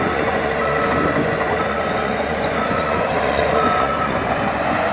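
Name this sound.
heavy machinery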